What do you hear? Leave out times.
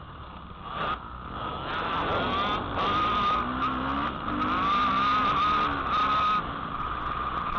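Motocross dirt bike engines running hard, their pitch rising and falling again and again as the riders accelerate and back off around the track, heard close up from the rider's helmet.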